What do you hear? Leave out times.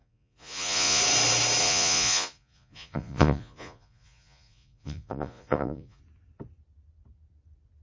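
Cordless drill boring countersunk holes in a plywood cross brace with a countersink bit.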